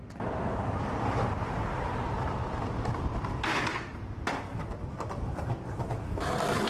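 Skateboard wheels rolling steadily over concrete. Then a short scrape and a few sharp clacks of the board hitting the ground.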